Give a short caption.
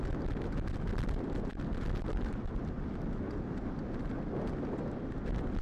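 Loud wind rumble on the microphone with constant rattling and knocking from riding over a rough, bumpy dirt road.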